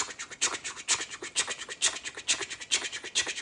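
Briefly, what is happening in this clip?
A woman imitating a steam train with her mouth.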